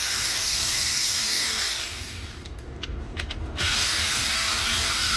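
Cordless electric ratchet spinning out the studs that hold the coil pack bracket: a steady motor-and-gear whir that stops for about a second and a half in the middle, with a few clicks in the gap, then runs again.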